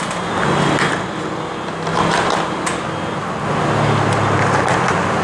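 A road vehicle's engine running, growing louder over the last couple of seconds, with a few sharp clicks and rustles of the phone's accessory box and coiled data cable being handled.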